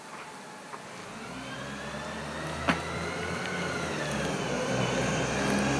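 Bus approaching and growing steadily louder: its engine runs low and steady under a whine that rises and falls in pitch.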